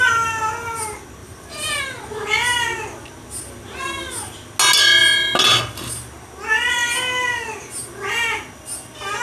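A cat meowing over and over, about eight short calls that rise and fall in pitch. About halfway through, the aluminium pressure cooker lid clangs twice with a metallic ring as it is put back on the pot.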